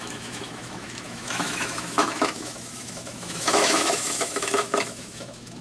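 Dirty soapy water pouring from a rotary tumbler drum into a stainless steel pot, then .43 Mauser brass cartridge cases and stainless steel tumbling pins sliding out and clattering into the pot in two louder rushes, about one and a half and three and a half seconds in.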